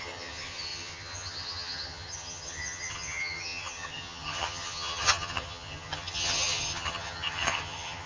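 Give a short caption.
Small birds singing in the background, repeated high trilled songs and chirps, over a steady low rumble of wind on the microphone.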